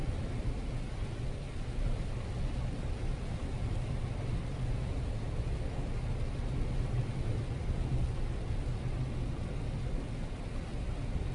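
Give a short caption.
Car driving at highway speed on a rain-soaked road, heard from inside the cabin: a steady low road and engine rumble with a fainter hiss of tyres on wet pavement and rain.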